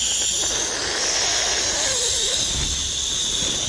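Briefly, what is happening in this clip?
A person's long, high-pitched whine that sounds like a kettle going off, a drawn-out noise of indecision.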